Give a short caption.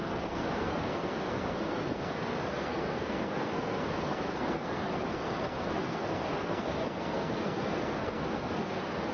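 Whitewater river rapids rushing steadily, a dense unbroken sound of breaking water.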